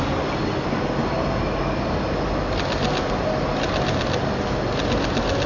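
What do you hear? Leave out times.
Steady loud rumble and hiss of background noise.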